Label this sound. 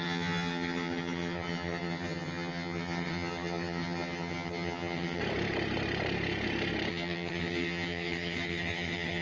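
pickup truck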